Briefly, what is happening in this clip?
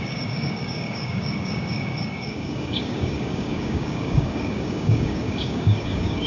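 Great horned owl calls.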